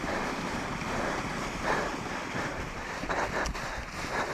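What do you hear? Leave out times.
Mountain bike tyres crunching and hissing through soft, rutted snow at speed, with wind buffeting the helmet-mounted camera's microphone.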